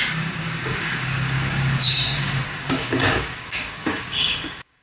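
A stainless-steel mixer-grinder jar and its plastic lid being handled and fitted onto the motor base: a string of clunks and clicks over a low steady hum. The sound cuts to silence near the end.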